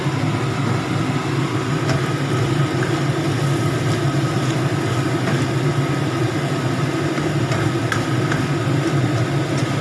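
A steady low machine hum runs under tomato sambal simmering and sizzling in a non-stick wok, with a few light scrapes of the spatula against the pan.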